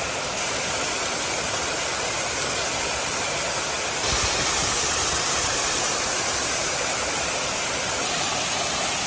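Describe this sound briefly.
Steady rush of water falling and running over rocks from a waterfall on a creek.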